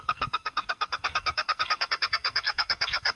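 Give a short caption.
Chukar partridge calling.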